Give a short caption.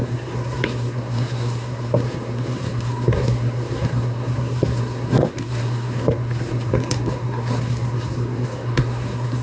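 A spoon stirring a thick ricotta and mozzarella filling in a plastic mixing bowl.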